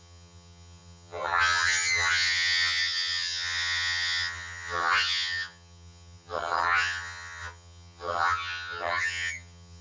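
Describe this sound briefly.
Japanese macaques screaming.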